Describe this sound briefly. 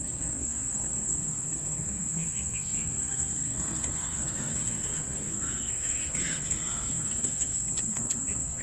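Steady, high-pitched chorus of crickets, unbroken throughout, over a low background rumble.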